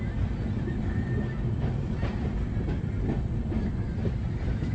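Indian Railways Poorva Express passenger coach rolling along a station platform, heard through the open coach doorway: a steady low rumble of wheels on rails, with a run of sharp clacks from the wheels over the track in the middle.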